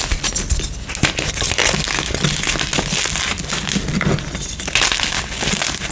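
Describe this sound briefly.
Blocks of gym chalk being crushed and crumbled in the hands: dense gritty crunching with sharp snaps as pieces break off.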